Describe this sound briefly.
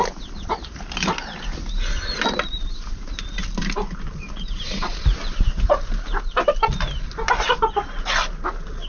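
Chickens clucking and calling in short, curved cries throughout, with scattered sharp clicks and knocks among them.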